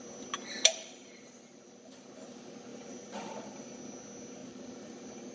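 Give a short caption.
A rag rubbing over a machined metal part, with faint squeaks.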